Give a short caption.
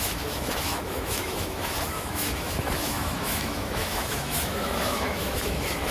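Footsteps of a person walking in sneakers on an asphalt path, with a few sharper knocks now and then and a steady low rumble on the phone's microphone.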